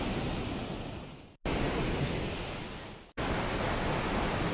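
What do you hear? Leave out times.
Steady outdoor rushing noise of wind and distant falling water from a high waterfall across a gorge.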